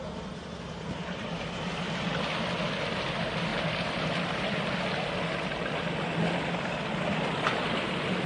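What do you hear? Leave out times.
Wafer batter mixer running, its agitator churning water in the stainless steel bowl.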